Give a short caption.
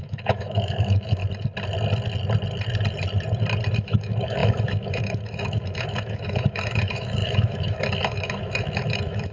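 Wind rumbling on a handlebar-mounted GoPro's microphone with road noise while riding a fixed-gear bicycle along a street.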